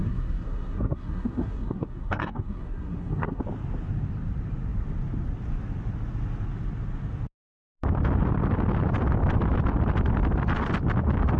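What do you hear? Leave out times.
Strong wind buffeting the microphone: a loud rumble with repeated gusts.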